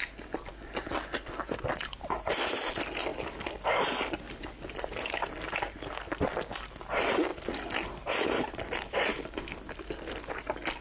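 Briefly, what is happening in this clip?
Close-miked eating of wide, flat, sauce-coated noodles.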